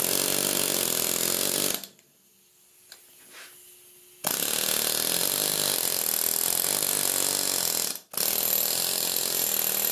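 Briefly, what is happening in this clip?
Husky pneumatic air hammer with a fuller bit hammering rapidly into red-hot steel on the anvil, shaping the groove of a bottom swage block.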